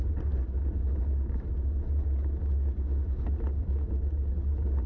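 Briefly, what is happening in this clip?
Wind buffeting the microphone during a downhill bicycle ride: a loud, steady low rumble, with faint scattered ticks from the bike over the road surface.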